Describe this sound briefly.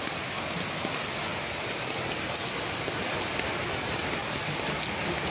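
Steady rain falling, with many small drop ticks on nearby surfaces.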